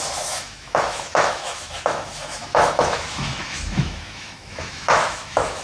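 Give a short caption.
Chalk writing on a blackboard.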